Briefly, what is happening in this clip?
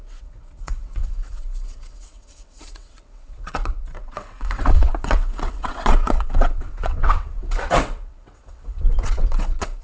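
Hands handling trading cards and packaging on a table: cards slid, stacked and set down with light taps and rustles.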